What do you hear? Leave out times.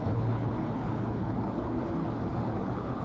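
Steady street traffic noise from vehicle engines running in slow-moving city traffic, with a low engine hum throughout.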